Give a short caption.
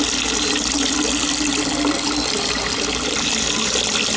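A man urinating.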